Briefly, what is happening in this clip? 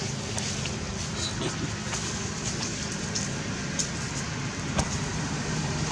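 A steady low engine hum.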